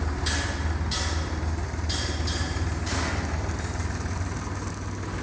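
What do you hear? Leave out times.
Forklift engine idling steadily while it handles a heavy chassis.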